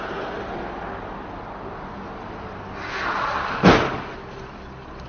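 Road traffic noise, then a car coming closer and a single loud crash of two cars colliding about three and a half seconds in.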